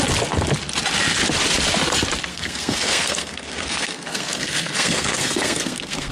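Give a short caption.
Debris and scrap clattering and crunching as someone rummages through a dumpster, with many irregular knocks and scrapes.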